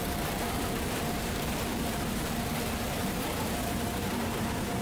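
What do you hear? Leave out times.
Steady machine din of a garbage sorting line: conveyor belts and their motors running, with a few steady hum tones under a loud, even rush of noise.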